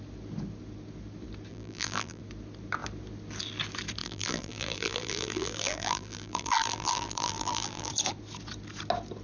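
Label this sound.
slime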